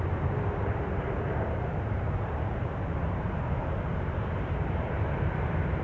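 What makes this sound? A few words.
jet airliner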